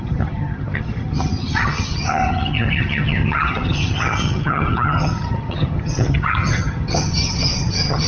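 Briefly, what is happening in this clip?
Birds chirping in short, scattered calls over quiet outdoor ambience.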